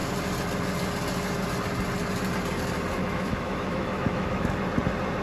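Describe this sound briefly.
Combine harvester's diesel engine idling with a steady, even hum.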